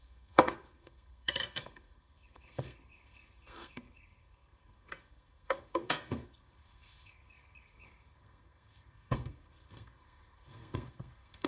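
Scattered metal clanks and knocks of a wrench and a Cub Cadet steering gearbox and column being handled on a workbench while the gearbox nut is tightened down.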